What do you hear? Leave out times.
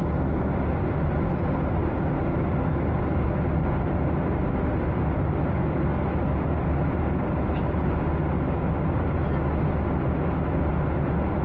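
Steady cabin noise of a jet airliner at cruise, heard from a window seat: the even rush of air and jet engines, with a strong low drone underneath.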